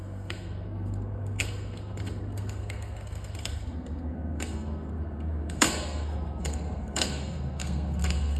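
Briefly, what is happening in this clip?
Vinyl wrap film being worked onto a car door with a squeegee: scattered creaks and sharp clicks and ticks as the film is pressed, stretched and lifted.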